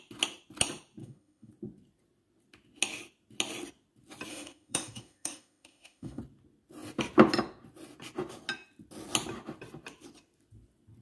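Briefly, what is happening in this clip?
A kitchen knife cutting raw potatoes into cubes over a ceramic plate: a run of short, sharp clicks and taps as the blade goes through the potato and knocks against the plate, with a couple of brief pauses.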